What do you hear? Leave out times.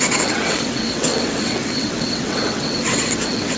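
Pen or pencil scratching on paper in bursts of short, quick drawing strokes with brief pauses between them, over a faint steady high-pitched pulsing tone.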